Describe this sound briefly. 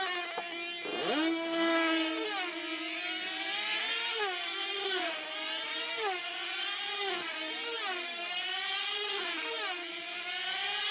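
Small diesel engines of F2C team-race control-line model aircraft running flat out as the planes circle the pilots: a high, buzzing whine that rises and falls in pitch with each lap, several sweeps overlapping.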